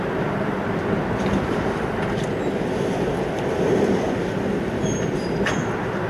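Steady rumble and hum of a Hokkaido Shinkansen train running on the line, heard from inside the passenger car, with one short sharp click about five and a half seconds in.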